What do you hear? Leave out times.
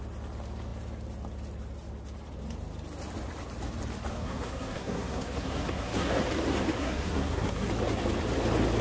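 A Jeep's engine revving as it drives through a deep, ice-covered water crossing, with water splashing.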